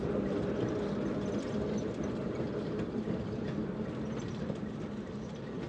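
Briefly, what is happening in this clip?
Diesel shunter moving off with a small coupled locomotive: sharp wheel clicks over rail joints and points in the first part.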